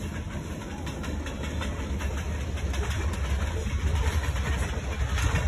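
Freight train rolling past: covered hopper cars rumbling and clattering over the rails, with the diesel locomotives' engines running as they pull away, growing louder toward the end.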